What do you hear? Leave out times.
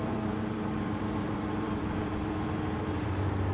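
Volvo BM tractor diesel engines running steadily under load, pulling tillage implements.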